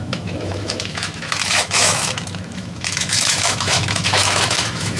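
Foil wrapper of a Pokémon trading card booster pack being torn open and crinkled by hand: a run of crackling rustles, with a louder burst about two seconds in and busier crinkling from about three seconds on.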